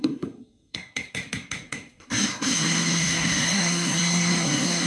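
Electric food processor mixing flour into a red mash to knead dough. A few clicks and knocks come first, then a little over two seconds in the motor starts and runs loud and steady with a high whine.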